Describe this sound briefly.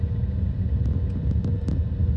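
Train running slowly along depot tracks, heard from the cab: a steady low rumble with a steady hum of tones.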